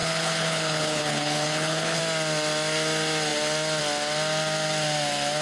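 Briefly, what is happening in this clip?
Stihl MS 660 two-stroke chainsaw on a chainsaw mill running steadily under load, ripping lengthwise through a squared timber beam.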